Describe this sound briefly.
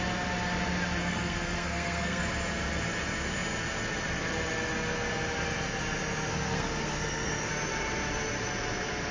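A car on a rolling-road dyno with its engine running, under the steady rush of a large workshop cooling fan. Faint whining tones fall slowly in pitch throughout, as something winds down.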